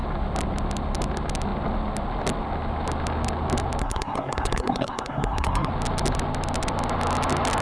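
Vehicle driving in heavy rain, heard from inside: a steady engine and road hum under a noisy wash, with many sharp irregular ticks, all loud and overloaded. Right at the end a louder rushing wash comes in as the vehicle ploughs through water on the flooding road and spray covers the windscreen.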